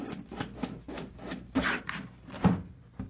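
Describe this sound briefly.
Small Neocube neodymium magnet balls clicking and snapping together as they are pressed into place by hand.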